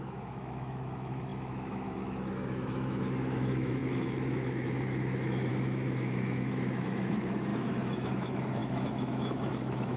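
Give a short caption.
Mahindra 575 DI tractor's four-cylinder diesel engine running steadily under load while driving a rotavator through the soil, with the rotavator's blades churning the earth.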